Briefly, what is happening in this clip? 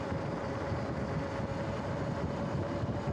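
Sur-Ron X electric dirt bike riding at steady speed on pavement.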